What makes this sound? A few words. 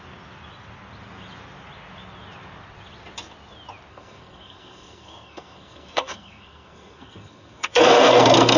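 starter motor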